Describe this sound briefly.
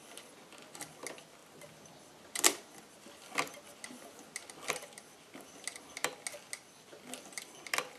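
Industrial lockstitch sewing machine cycled slowly, one stitch at a time.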